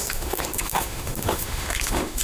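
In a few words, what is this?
chewing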